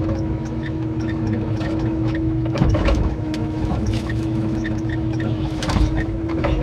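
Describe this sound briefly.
Timber truck's hydraulic loader crane at work: a steady hum from the running engine and hydraulic pump, with scattered knocks and clunks from the crane and grapple among the logs.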